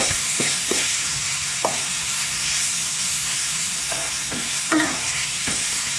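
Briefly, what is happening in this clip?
Sliced onions sizzling as they fry in oil in a nonstick pan, with a spatula stirring them and knocking and scraping against the pan at irregular moments.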